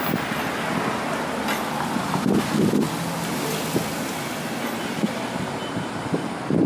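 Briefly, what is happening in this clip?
City street traffic, buses and cars, as a steady hum.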